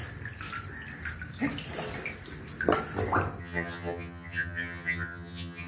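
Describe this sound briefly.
Sewage water running and splashing in a manhole, broken by irregular wet slaps and knocks as lumps of sludge are scooped out by hand.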